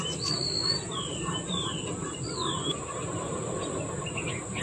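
A bird calling nearby: about five clear whistled notes in the first three seconds, several sliding down in pitch, then a few fainter calls near the end, over steady low background noise.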